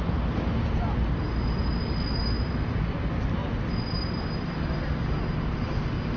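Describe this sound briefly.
Street ambience of steady traffic noise and indistinct voices of passersby.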